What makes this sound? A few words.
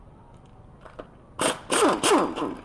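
impact wrench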